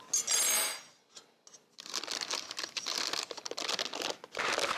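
A brief high-pitched cry about half a second in, then a metal cake pan clattering and scraping as it is tapped and worked upside down over a wire cooling rack to free a sponge cake that has stuck to the ungreased pan, a dense run of metallic clicks and rattles.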